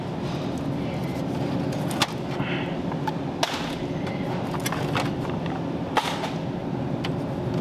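Shopping cart rolling and rattling over a hard store floor, steady throughout, with a few sharp clacks.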